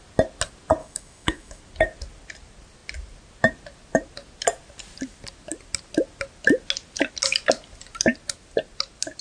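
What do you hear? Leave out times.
Clear liquid sloshing inside a capped plastic bottle tilted back and forth close to the microphone, making irregular plops and glugs.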